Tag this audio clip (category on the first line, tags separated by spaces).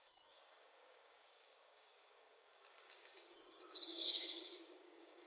Sound effects > Animals
autumn birdsong isolated birds